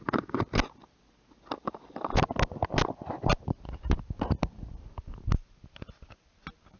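Handling noise from a handheld camera: irregular clicks, knocks and rubbing as fingers grip and shift against the camera near its microphone, thinning out to a few faint ticks near the end.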